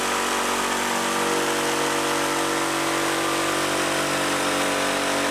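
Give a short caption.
Corded Makita jigsaw cutting a long pass through MDF with its motor running at steady speed.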